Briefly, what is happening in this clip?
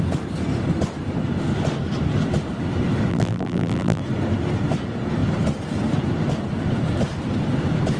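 Freight train of self-discharging hopper wagons passing close at speed: a loud, steady rumble of steel wheels on the rails with a rapid run of sharp clacks as the bogies cross the rail joints.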